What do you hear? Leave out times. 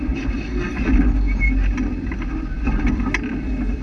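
Off-road 4x4's engine running steadily at crawling speed over a rocky trail, with occasional knocks and clunks as the tires and suspension go over rocks.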